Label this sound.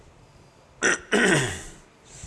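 throat clearing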